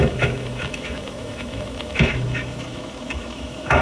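Scissors cutting through a sheet of sandpaper: faint snips and rustles, a sharper click about two seconds in and a louder sharp click near the end.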